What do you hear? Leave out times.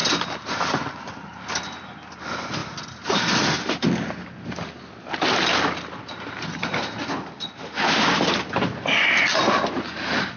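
Irregular clattering, knocking and rustling of objects being rummaged through and moved about in a dumpster, with many sharp knocks and bangs.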